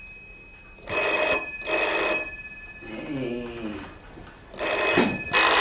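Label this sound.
telephone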